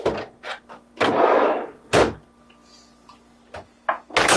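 Plastic deli drawer (meat pan) of a GE refrigerator being set onto its slide pins and pushed home: a few light plastic clicks and knocks, a short sliding scrape about a second in, a sharp knock just after two seconds, and two more knocks near the end.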